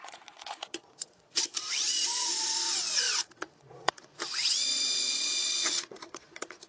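Power drill driving long machine screws through the gantry plate: three short runs, each spinning up to a steady high whine and then stopping, the last starting near the end. Light clicks and knocks of handled parts fall between the runs.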